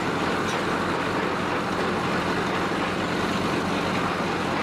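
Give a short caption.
Vintage sawmill running, its power engine and circular saw making a steady mechanical din with a regular low chug.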